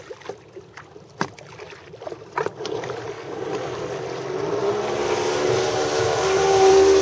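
Polaris MSX 140 personal watercraft with a freshly rebuilt engine running close by at speed, its engine drone and rushing water rising about two and a half seconds in and loudest near the end. Before that, only a few scattered knocks.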